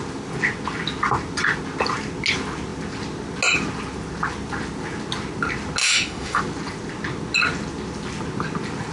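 A utensil stirring a thick filling of canned chicken, cream of chicken soup and mixed vegetables in a glass mixing bowl: irregular light clinks and taps against the glass, with two louder clinks at about three and a half and five and a half seconds in.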